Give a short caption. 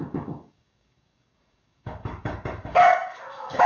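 Komondor growling low and rapidly.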